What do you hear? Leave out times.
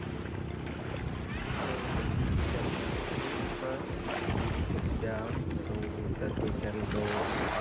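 A boat engine running steadily under wind buffeting the microphone and the wash of water.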